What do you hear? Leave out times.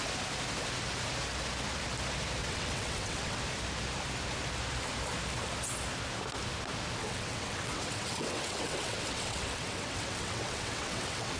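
Steady outdoor background hiss. A few brief, faint clicks and short sharp sounds stand out here and there.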